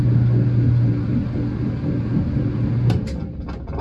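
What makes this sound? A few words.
washing machine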